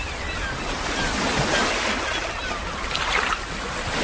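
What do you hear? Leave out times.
Sea waves washing in.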